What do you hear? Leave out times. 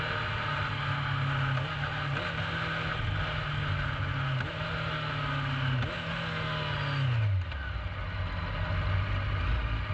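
Onboard sound of a carburettor-fed Honda CBR600 F4's inline-four engine at moderate revs, its note rising and falling in pitch with the throttle, over wind rush.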